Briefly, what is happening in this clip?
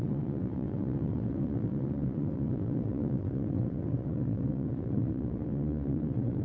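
Steady cabin noise inside a Boeing 787-9 airliner in flight: an even, low rumble of engines and rushing air, heard from a window seat over the wing.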